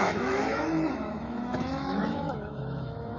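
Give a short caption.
A 2009 Nissan GT-R and a C7 Corvette Z06 accelerating hard down a drag strip. The engine pitch climbs and drops back several times as they shift up through the gears.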